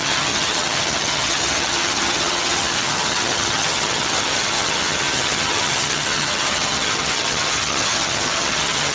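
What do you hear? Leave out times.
Supercharged GM 3800 Series 3 L32 V6 with an M90 blower and a Comp Cams camshaft, running on an engine dyno. It idles, revs up and down.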